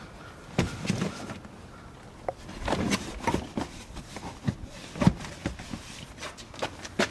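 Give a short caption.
Scattered knocks, clicks and rustling of a car's rear seat back and seat cushion being fitted back into place and pressed down by hand.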